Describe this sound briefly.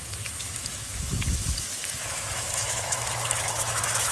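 Sliced garlic and red chillies sizzling in hot oil in a wok, with a wooden spatula stirring and scraping against the pan.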